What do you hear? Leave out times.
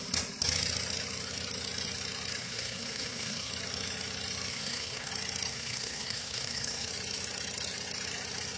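A small engine running steadily at an even speed.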